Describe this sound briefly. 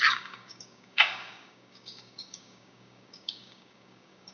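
Irregular computer mouse clicks and keyboard key presses, a dozen or more short sharp clicks with a few louder ones scattered through, over a faint steady low hum.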